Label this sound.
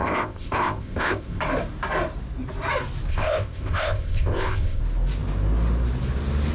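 wood sanding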